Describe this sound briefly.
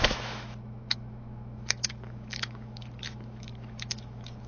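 Someone chewing a candy bar.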